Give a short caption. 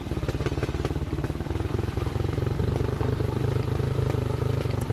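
Motorcycle engine running steadily while riding over a rough dirt and gravel road.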